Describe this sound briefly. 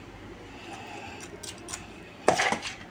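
Metal spoon scooping wet rice filling from a ceramic bowl, with occasional sharp clinks against the bowl's rim.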